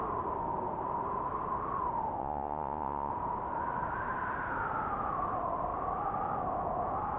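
Opening-credits soundtrack: a wailing tone that slowly rises and falls in pitch over a steady rushing hiss.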